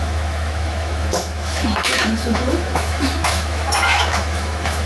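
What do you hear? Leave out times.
Kitchen utensils and containers handled on a countertop.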